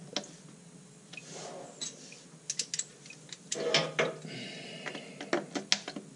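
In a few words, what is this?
ratchet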